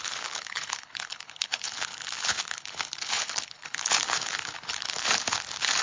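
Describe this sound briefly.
Crinkling and rustling of thin clear plastic bags of round diamond-painting drills as they are handled and flexed in the hands.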